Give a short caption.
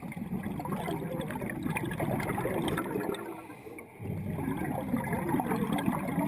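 A scuba diver's regulator exhaust bubbling underwater as the diver breathes out: two long bubbling bursts.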